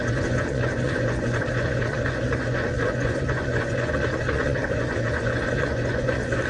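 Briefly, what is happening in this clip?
Electrolux LM13Q top-load washing machine spinning its tub at speed.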